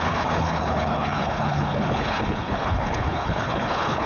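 Road traffic passing close by in the lanes alongside, a steady rushing noise with wind on the microphone. A low engine hum sits under it for the first couple of seconds, then fades.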